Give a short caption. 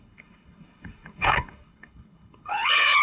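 Kittens meowing.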